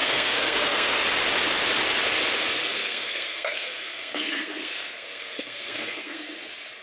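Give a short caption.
Hot mustard-oil tempering of garlic and dried chillies hissing loudly as boiled lentils and greens are poured into the aluminium kadai.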